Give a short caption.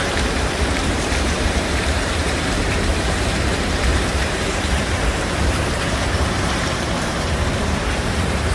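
Heavy rain falling, a steady even hiss with a low rumble underneath.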